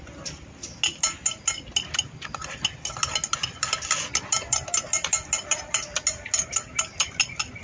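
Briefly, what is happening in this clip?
Eating with chopsticks from a ceramic bowl: chopsticks clinking and clicking against the bowls.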